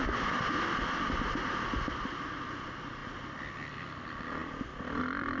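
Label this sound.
dirt bike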